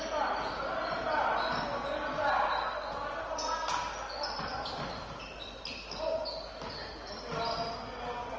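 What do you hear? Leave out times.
Basketball game in a gym: a ball bouncing on the hardwood floor and sharp short impacts, under shouting and chatter from players, coaches and spectators, echoing in the large hall.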